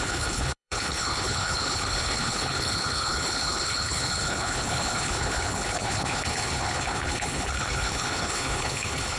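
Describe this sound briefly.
Donuts frying in hot oil.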